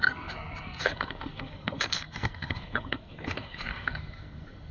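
Camera handling noise: scattered light clicks, taps and scrapes at irregular times as the camera is moved about.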